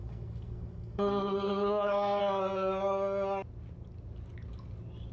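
A long hummed "mmm" of enjoyment at one steady pitch, starting about a second in and held for about two and a half seconds, with a slight drop in pitch partway through.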